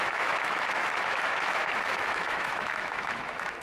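Large theatre audience applauding, a dense patter of many hands clapping that gradually dies down toward the end.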